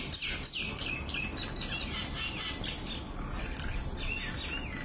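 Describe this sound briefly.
A small group of common mynas calling together.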